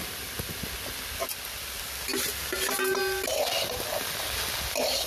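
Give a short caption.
A flat metal spatula scraping and stirring chopped figs and dried shrimp frying in a metal wok, over a low frying hiss.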